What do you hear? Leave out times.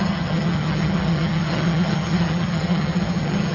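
Electric motors and propellers of a small camera drone buzzing steadily in flight, heard from the camera on board. The pitch wavers slightly as the motor speeds shift.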